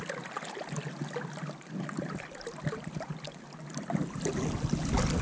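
Creek water rippling and lapping close by, with many small scattered splashes.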